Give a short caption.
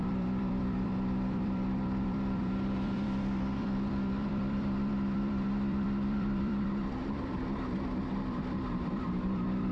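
1989 Kawasaki B1's two-stroke engine running steadily while riding.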